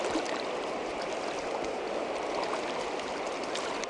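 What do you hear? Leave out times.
River current rushing steadily past: a continuous water noise from the Rogue River flowing around the angler.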